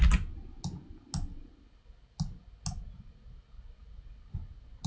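Computer mouse clicks: about half a dozen short, sharp single clicks spaced irregularly, roughly half a second to a second apart, with a heavier knock at the very start.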